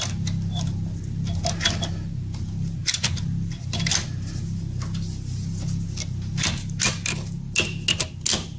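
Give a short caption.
Sharp metallic clicks and taps as a Triumph alternator stator is worked over its rotor and onto the mounting studs, a tight fit.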